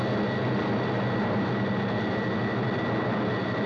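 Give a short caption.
Jet aircraft noise inside the cockpit: a loud, steady roar with a high, steady whine over it, as the aircraft buffets violently just past its critical Mach number.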